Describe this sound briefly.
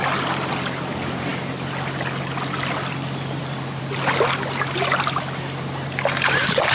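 A dog wading in shallow lake water: light splashing and trickling of water around its legs.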